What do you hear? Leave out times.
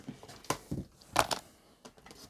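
Clear plastic packaging of craft die sets being handled: light crinkling of plastic with several sharp taps and knocks.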